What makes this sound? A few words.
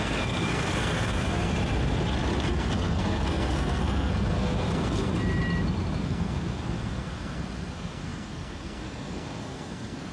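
vehicle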